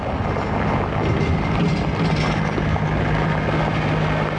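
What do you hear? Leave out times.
Massey Ferguson 1533 compact tractor's diesel engine running steadily as the tractor drives.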